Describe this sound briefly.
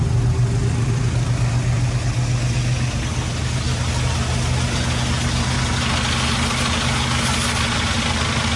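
Cleaver chopping a fresh green coconut on a wooden block.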